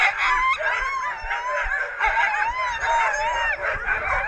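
A harnessed team of sled dogs yelping, whining and howling at once, many voices overlapping in long wavering high-pitched cries: the excited clamour of dogs eager to start pulling.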